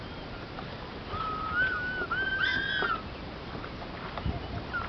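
A few faint, high whistle-like animal calls, notes gliding up and down, about midway through.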